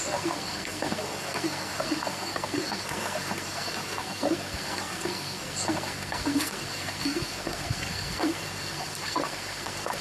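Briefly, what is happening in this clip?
Small lake waves lapping close by in soft, irregular splashes.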